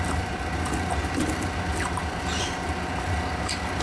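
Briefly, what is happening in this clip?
Close-up eating sounds: chewing and soft wet squishes, with scattered light clicks as fingers press and pick up rice on a stainless steel tray.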